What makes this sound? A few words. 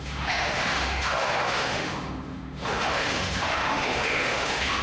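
water splashing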